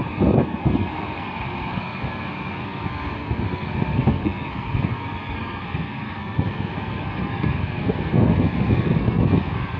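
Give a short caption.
Heavily loaded Hino FM truck's diesel engine running steadily as it pulls along a dirt track, with gusts of wind buffeting the microphone.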